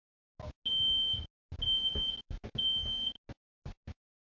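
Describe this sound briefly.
Smoke alarm sounding its fire-alarm pattern.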